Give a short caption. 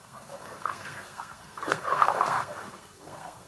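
Small waves lapping and gurgling against the rock of a sea cave, coming in irregular surges.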